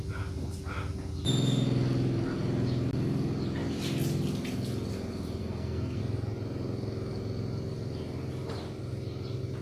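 A steady motor or engine hum that suddenly grows louder about one and a half seconds in, with a brief high squeal, and then runs on evenly.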